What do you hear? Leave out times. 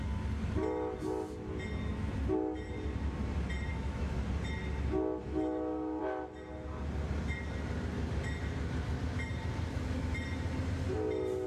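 Amtrak P42DC diesel locomotive approaching a grade crossing, sounding its horn in several blasts.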